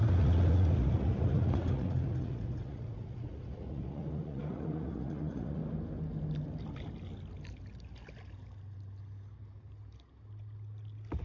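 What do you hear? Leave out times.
Car crossing a road bridge overhead, its rumble loud beneath the bridge deck.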